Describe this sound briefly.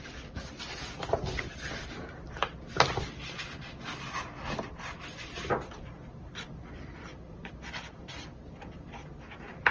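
Thread being drawn through the fold of folded paper signatures during hand sewing, with faint rasps and the rustle and tap of paper being handled, coming at irregular intervals.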